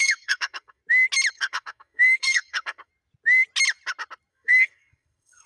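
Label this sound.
grey francolin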